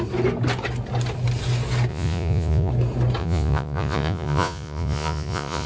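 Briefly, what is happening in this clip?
Steady low mechanical hum with an even pulse from an opened snack vending machine, over clicks and knocks of its door and insides being handled.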